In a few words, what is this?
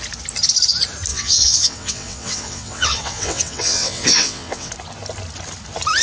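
baby monkey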